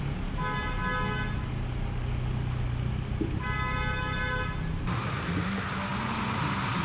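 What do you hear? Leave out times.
Dense city street traffic heard from inside a moving van.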